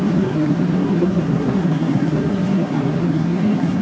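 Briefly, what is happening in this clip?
Steady engine and road noise inside the cabin of a VW Transporter T5 van cruising at an even speed, a low, unchanging rumble.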